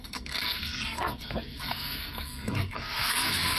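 Pages of a printed picture book being turned by hand: paper rustling and sliding, with a few short handling taps and a longer swish about three seconds in.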